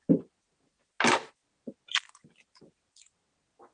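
A few short knocks and crisp crunching sounds as a plate holding a fried rice-paper roll is handled and set down. The loudest, sharpest one comes a little over a second in.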